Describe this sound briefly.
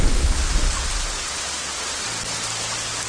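Thunderstorm.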